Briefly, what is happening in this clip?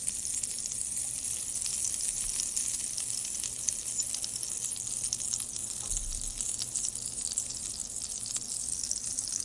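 Green chilli rings sizzling in hot oil in a nonstick pan with a steady high sizzle, stirred now and then with a wooden spatula.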